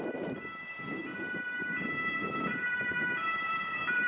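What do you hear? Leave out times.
Two-tone emergency vehicle siren sounding, stepping back and forth between two pitches over a steady high tone.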